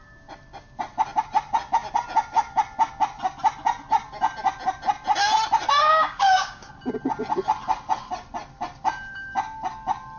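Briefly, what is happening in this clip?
Barred Rock chickens.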